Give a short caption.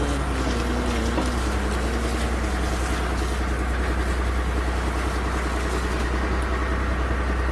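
A fishing boat's engine running steadily.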